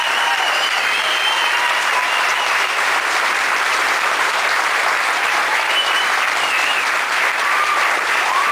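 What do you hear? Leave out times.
Crowd of spectators applauding steadily, a dense unbroken patter of many hands clapping as medals are handed out.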